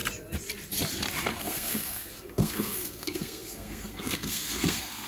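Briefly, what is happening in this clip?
Gloved hands kneading and pressing sticky glutinous rice flour dough in a stainless steel bowl: irregular soft rustling with scattered knocks.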